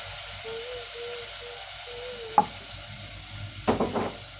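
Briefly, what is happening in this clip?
Steady high hiss with a few scattered soft taps and squelches as hands squeeze and roll sticky munchkin dough.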